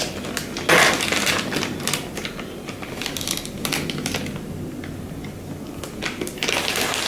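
Clear plastic accessory bags crinkling as they are handled, in several short irregular bursts, the sharpest about half a second in and another cluster near the end.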